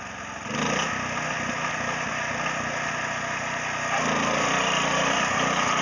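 Riding lawn tractor's small engine running as it climbs a dirt trail, jumping louder about half a second in and growing steadily louder as it approaches.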